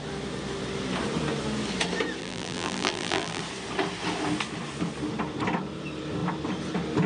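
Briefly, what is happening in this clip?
Caterpillar 320C excavator's diesel engine running steadily under digging load while the toothed bucket scrapes and scoops soil, with frequent irregular clanks and knocks from the bucket and its linkage.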